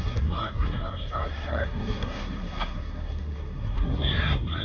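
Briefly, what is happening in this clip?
A small boat's engine running, with wind buffeting the microphone and a steady low rumble, under talk among the crew.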